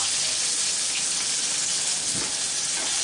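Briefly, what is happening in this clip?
Oil sizzling steadily as stuffed brinjals fry in a small pan. A steel ladle clinks against the pan now and then as pieces are scooped out.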